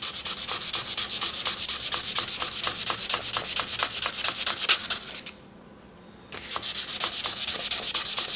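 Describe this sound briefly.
Sandpaper rubbing on the steel blade face of a Victorinox chef's knife in quick back-and-forth strokes, polishing out scratches. The strokes come in four bouts, with short pauses between them.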